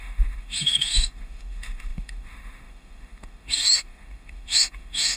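Dry grass and brush swishing against legs and camera as someone walks through tall dry cover: a series of short, irregular rustling bursts, several close together near the end.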